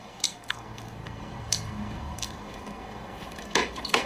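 People chewing pizza, with scattered short mouth clicks and smacks.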